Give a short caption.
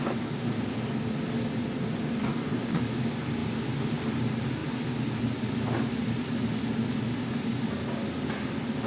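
Food-factory kitchen noise.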